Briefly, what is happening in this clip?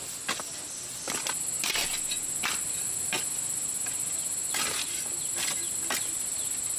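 Steady high-pitched drone of insects, with irregular sharp knocks and taps through it, some in quick clusters; the knocks are the loudest sounds.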